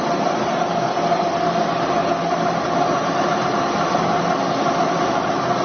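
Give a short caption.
Vertical ring die pellet mill running steadily while it presses pellets: a constant machine drone with a steady mid-pitched hum that holds level throughout.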